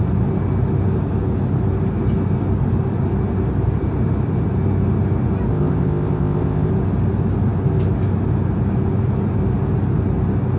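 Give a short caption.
Steady in-flight cabin noise of an Embraer E190 jet airliner with GE CF34 turbofans: a dense, even rush of airflow and engine with a low steady hum and a faint high whine.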